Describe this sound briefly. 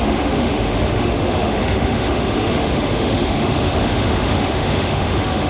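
Airbus Beluga XL's Rolls-Royce Trent 700 turbofan engines running at taxi power, a steady distant rumble and hiss.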